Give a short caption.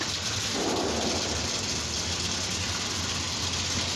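Distant fireworks: a steady crackling hiss.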